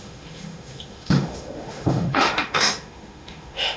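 Chopsticks and a metal frying pan clicking and scraping as saucy noodles are pushed off onto a plate: a single click about a second in, a quick run of clicks and scrapes after two seconds, and another click near the end.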